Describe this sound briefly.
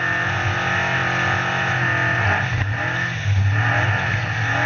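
Racing powerboat's engine running hard at speed.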